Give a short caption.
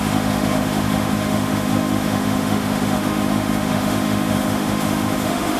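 Fendt tractor engine running under load as it drives a Westa W900 tractor-mounted snow blower that is throwing snow.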